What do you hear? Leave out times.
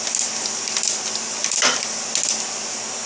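A handful of sharp metal clicks and clinks from a torque wrench and a combination wrench being fitted onto a motorcycle suspension linkage bolt and nut.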